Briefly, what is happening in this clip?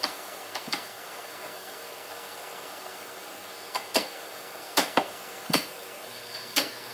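Wooden boards knocking and tapping against one another and a wooden workbench as they are handled and fitted.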